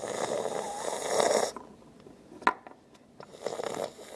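Two long breathy, hissing noises made by a person's mouth, each about a second and a half long, with a sharp click between them.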